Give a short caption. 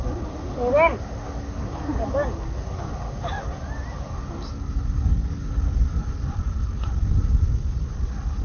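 Short, wordless exclamations from people on a golf green.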